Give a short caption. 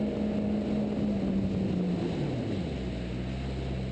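Personal watercraft engine running at speed.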